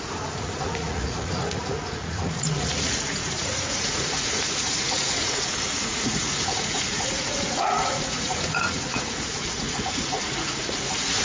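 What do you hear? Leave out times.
Sliced onions frying in oil in a pan, a steady sizzle broken by a few knocks of the spatula against the pan.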